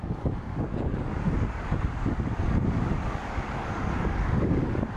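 Strong gusty wind buffeting the microphone, over the steady noise of cars passing on a multi-lane road.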